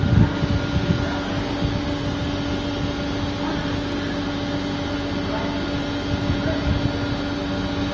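Steady electric hum from a standing Regio 2N double-deck electric train, its auxiliaries running at the platform. Wind gusts rumble on the microphone, strongest about half a second in.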